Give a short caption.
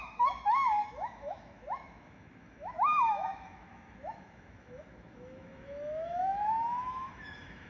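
A series of pitched animal calls: many short rising and falling notes in quick runs.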